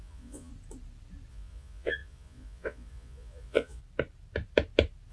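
Stylus tip tapping on a tablet's glass screen while dabbing on paint: a few faint ticks, then about nine short, sharp taps that come faster in the second half.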